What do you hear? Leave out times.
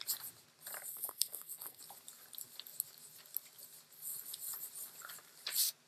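Baren rubbed in quick circles over a sheet of acetate on newsprint laid on an inked linocut block, burnishing the paper to take up the ink.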